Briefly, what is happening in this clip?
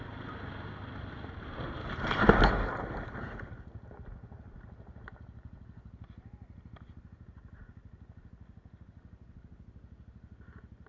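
Kawasaki KLR650 single-cylinder motorcycle riding on a gravel road with wind on the microphone.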